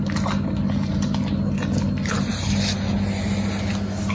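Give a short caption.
A dog crunching and chewing raw chicken wing bones, with irregular sharp crunches, over a steady low hum.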